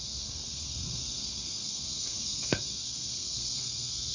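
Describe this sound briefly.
Chorus of cicadas in summer trees.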